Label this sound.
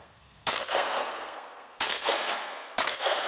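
gunshot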